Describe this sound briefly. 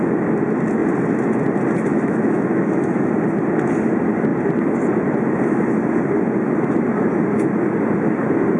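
Steady cabin noise of an Airbus A330 climbing after take-off, heard inside the cabin over the wing: the jet engines and the rush of air along the fuselage as one even, low rumble.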